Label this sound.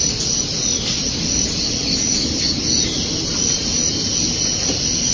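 insects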